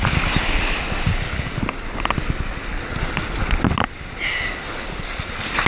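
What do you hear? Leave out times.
White water rushing and splashing around a kayak running rapids, with waves breaking over the deck and washing over the microphone.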